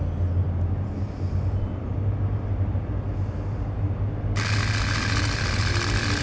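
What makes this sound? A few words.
model crane motor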